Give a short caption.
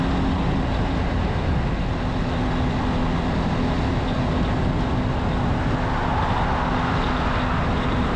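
Junak M12 motorcycle engine running at a steady cruising speed, its even engine note mixed with heavy wind and road noise.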